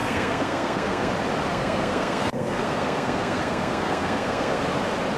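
Steady rushing of river water through a rocky gorge, an even noise throughout. A short low thump just after the start.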